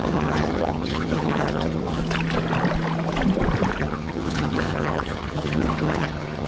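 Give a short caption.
Packraft paddling: a double-bladed paddle dipping into calm river water, with irregular splashes and drips from the blades.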